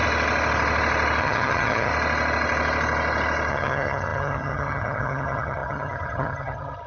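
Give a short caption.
Sonalika DI 750 tractor's diesel engine running steadily while its hydraulic lift tips the loaded trolley.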